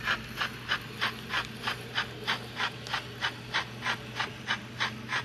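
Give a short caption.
Trix S 2/6 H0 model steam locomotive running with its sound playing steam exhaust chuffs. A short hiss comes first.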